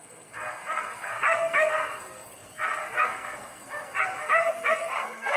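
Boar-hunting dogs barking and yelping in quick, high runs of about three calls a second, with short pauses between the runs.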